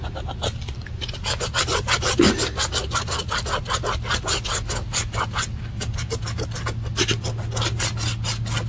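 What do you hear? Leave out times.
A scratch-off lottery ticket being scratched.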